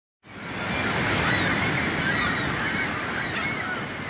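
Surf washing onto a shore, with birds calling faintly over it; the sound fades in about half a second in and then eases off slowly.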